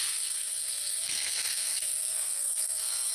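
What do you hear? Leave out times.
Flour-coated Black Sea gobies frying in hot oil in a skillet: a steady sizzle with many small crackling pops.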